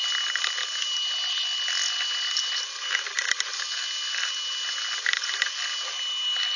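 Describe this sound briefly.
Vacuum cleaner running with a steady high whine while its hose sucks over the foam inserts.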